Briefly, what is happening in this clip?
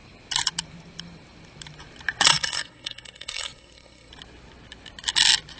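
Underwater fishing camera rig knocking and rattling as it is dragged over the sandy bottom: irregular sharp clicks and knocks.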